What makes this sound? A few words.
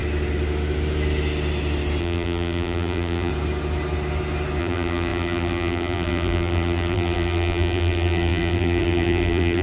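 ambient rumble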